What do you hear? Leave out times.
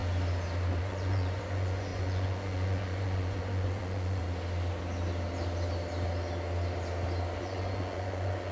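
JR KiHa 40-series diesel railcar pulling away from the platform, its diesel engine running under power with a deep steady drone.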